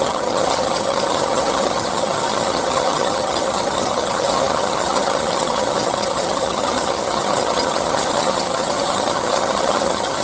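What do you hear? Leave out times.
Solaris Urbino 15 III city bus engine idling, heard from underneath the bus.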